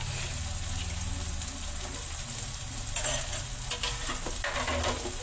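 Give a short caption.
Vegetables frying in an iron kadai, a steady sizzling hiss.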